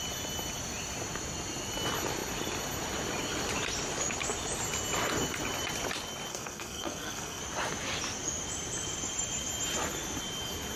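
Steady high-pitched insect drone, with a run of sharp clicks and brief rustles about three and a half to six and a half seconds in and a few more after.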